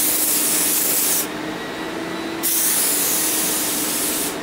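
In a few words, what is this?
spray gun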